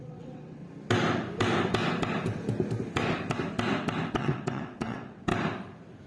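A long knife made from an old saw blade chopping vegetables on a wooden board: a run of about sixteen sharp knocks, roughly four a second, starting about a second in and stopping shortly before the end.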